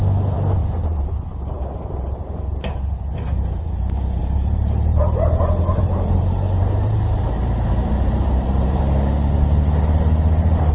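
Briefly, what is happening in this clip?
Volkswagen Beetle's air-cooled flat-four engine running as the car drives along, heard from inside the car, its engine note shifting several times as it changes speed.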